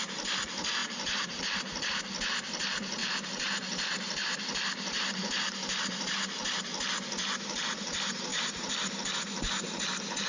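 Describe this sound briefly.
Small German double-acting slide-valve steam engine running on wet, low-pressure steam from a wallpaper-stripper boiler.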